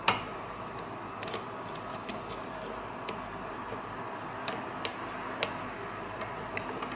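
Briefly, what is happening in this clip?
Hairclip lockpick and tension tool working the pins of a brass Master padlock: faint, irregular small metal clicks and ticks.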